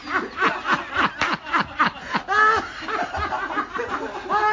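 Men laughing hard at a joke, the laughter coming in quick rhythmic pulses, with a higher drawn-out laugh about halfway through and another near the end.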